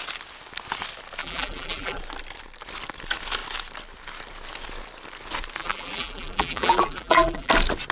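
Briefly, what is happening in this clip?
Small campfire of birch bark and twigs crackling as it catches.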